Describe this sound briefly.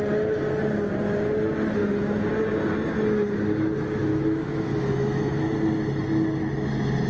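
Claas Jaguar 840 forage harvester running at work chopping grass silage, with tractor engines alongside: a loud steady machine drone with a strong held whining tone.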